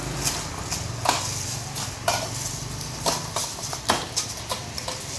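Metal spoon knocking and scraping against stainless steel cups as rice is scooped and packed into them: a string of sharp, irregular clinks, roughly one a second.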